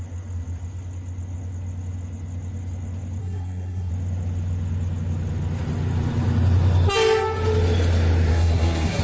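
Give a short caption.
Diesel-hauled passenger train passing.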